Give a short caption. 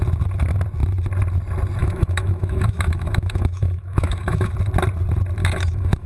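Mountain bike riding fast down a dirt trail: steady low rumble of wind and vibration on a bike-mounted camera's microphone, with frequent knocks and rattles as the bike goes over bumps.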